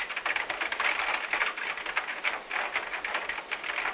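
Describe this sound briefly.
Raindrops ticking irregularly against a window and its sill in a windstorm. They come faint and scattered.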